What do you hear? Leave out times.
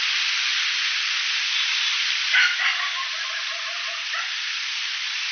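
Close-up sound of a barber's hands massaging a man's face and scalp.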